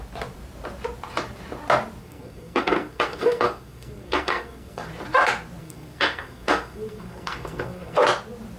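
Small glass gel polish bottles clicking and knocking as they are taken off a shelf and set into a box: a dozen or so irregular clicks, the loudest about five and a half and eight and a half seconds in.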